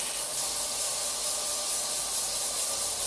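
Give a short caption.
Homemade aeolipile (Hero's steam engine), a water-filled tin can spinning on its narrowed steam tubes, hissing steadily as steam jets out.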